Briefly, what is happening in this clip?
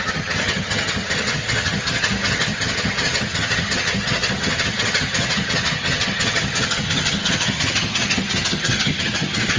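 Hand-built vertical steam engine (3-inch bore, 4-inch stroke) running steadily under steam and driving a 12-volt alternator by V-belt: a rapid, even chuff of exhaust steam puffing out over a continuous hiss.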